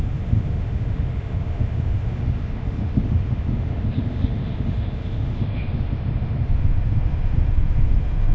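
Low, steady rumble of the Space Shuttle launch heard from far off, growing louder about two-thirds of the way through.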